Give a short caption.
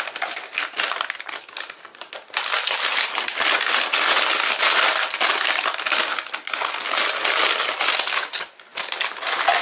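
Plastic parts bags crinkling as they are handled and emptied, with small plastic building bricks clattering onto a ceramic plate. It goes on nearly without a break, pausing briefly a few times.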